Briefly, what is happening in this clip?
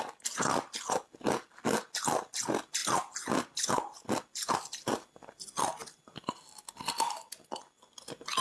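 Hard ice being bitten and chewed.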